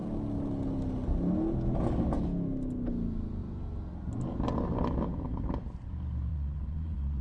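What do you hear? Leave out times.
2020 Lamborghini Urus twin-turbo V8 with a Capristo catback exhaust, 200-cell cats and a Stage 1 remap, heard from inside the cabin. It accelerates hard through the gears.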